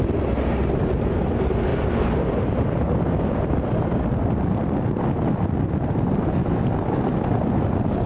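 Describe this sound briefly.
Steady wind buffeting the microphone of a camera riding on a moving electric bike.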